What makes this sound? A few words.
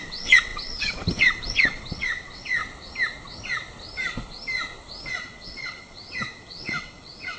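eagle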